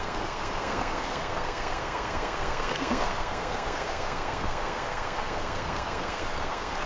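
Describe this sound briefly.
Shallow river water flowing steadily.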